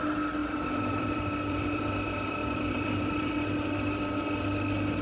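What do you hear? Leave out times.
Davit winch motor running steadily, winding the enclosed lifeboat on its wire falls. It gives a steady whine over a low hum, starts abruptly and cuts off abruptly.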